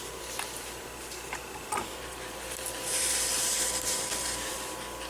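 Handling noise: a single knock about one and a half seconds in, then a soft rubbing for a second or so, over a faint steady hum.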